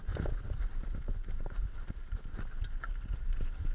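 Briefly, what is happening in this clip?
Merida mountain bike ridden over a dirt track and a stony gravel road: wind rumbling on the microphone, with frequent rattles and knocks as the bike jolts over bumps.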